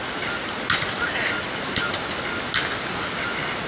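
Beach volleyball being struck by players' hands and arms: three short, sharp hits spread across a couple of seconds, the first and last the loudest.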